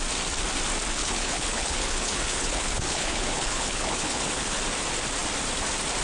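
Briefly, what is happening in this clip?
Heavy rain pouring steadily, a dense, even hiss of rain hitting the ground, roofs and pavement, with a few sharper drop ticks.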